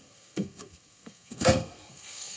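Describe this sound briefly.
Handling noise: irregular clicks, knocks and rubbing with several sharper thuds, as a 30-amp marine shore power cord plug is pushed into a boat's shore power inlet and seated.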